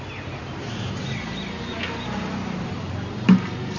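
A single sharp knock about three and a half seconds in, a plastic oil bottle set down on a brick floor, over a quiet background with a few faint bird chirps.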